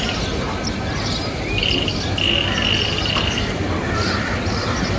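An insect trilling in runs of one steady high note, broken by short gaps, with a few scattered bird chirps over low background noise.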